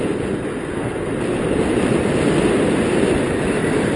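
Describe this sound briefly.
Wind from the flight airspeed rushing over the microphone of a pole-held camera under a tandem paraglider: a steady low rumble that swells and eases.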